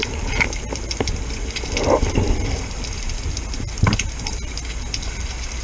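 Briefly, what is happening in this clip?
Underwater ambience through a camera housing on a speargun: a steady faint crackle of tiny clicks over a low rumble.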